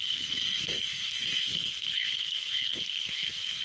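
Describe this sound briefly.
Siberian husky sniffing and snuffling in dry grass close by, with short irregular rustles and crackles of the dry stalks as it noses about. A steady high-pitched sound runs underneath.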